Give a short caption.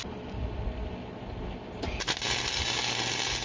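Flux-core MIG welder arc crackling and hissing as new steel is welded into a rusted trailer frame. It runs in four stretches with short pauses between them.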